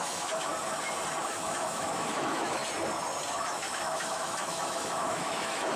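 Steel ball roll-forging mill running as it rolls red-hot steel balls, a steady loud mechanical noise with hiss and faint rattling.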